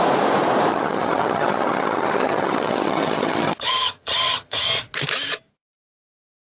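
A steady rushing noise that cuts off about three and a half seconds in, followed by four quick camera shutter sounds in a row, like a single-lens reflex camera firing.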